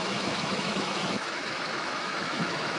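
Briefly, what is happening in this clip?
Tobu 8000 series electric train's underfloor equipment running steadily with a low hum.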